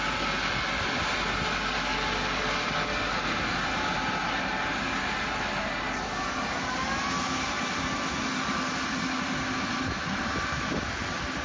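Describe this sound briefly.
Electric locomotive of a push-pull Tze-Chiang express moving slowly past over the rumble of its wheels on the rails.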